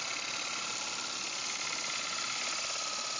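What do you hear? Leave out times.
Lathe running steadily while its cutting tool finishes the round wooden back plate of a kite reel, a continuous machine noise with a faint whine that drifts slightly in pitch.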